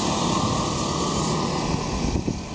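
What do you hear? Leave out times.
Road traffic with motorcycles passing, a steady dense rush of engine and tyre noise.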